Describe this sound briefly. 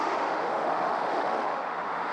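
Lorries and cars passing on a busy main road.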